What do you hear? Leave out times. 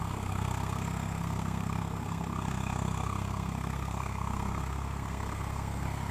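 Farm tractor's diesel engine running steadily as it drags a rotary tiller through a flooded, muddy field.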